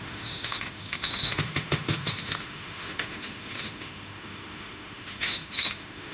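Small metal parts of a sawn-open quartz rate sensor clicking and clattering on a tabletop as they are handled. A quick run of light clicks lasts about two seconds, then come a few single taps, and a last short cluster near the end.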